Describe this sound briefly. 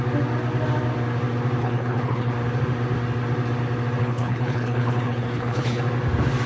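Steady electric hum of a bathroom ventilation fan.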